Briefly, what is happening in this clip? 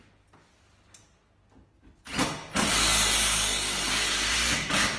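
A few light knocks.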